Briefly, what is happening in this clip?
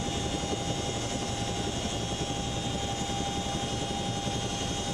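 CH-47 Chinook helicopter running: a deep rotor drone.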